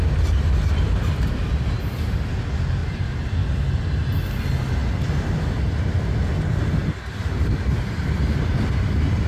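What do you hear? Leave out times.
Freight cars rolling past at close range, with a steady low rumble of steel wheels on rail.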